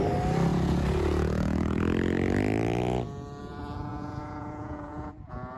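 Vehicle engine speeding up, its pitch rising for about two seconds, then cutting suddenly to a quieter engine running at a steadier pitch, with a brief break near the end.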